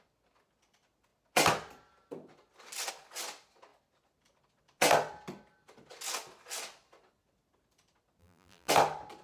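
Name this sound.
toy blaster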